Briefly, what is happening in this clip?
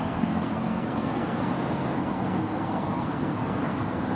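Steady, dense road traffic: cars and vans driving past on a cobblestone roundabout, with engine hum and tyre noise blending into one continuous rumble.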